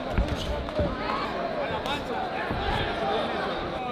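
Voices shouting over one another from ringside and the arena crowd during a boxing bout, with a few sharp thuds from the ring, the loudest about half a second and a second in.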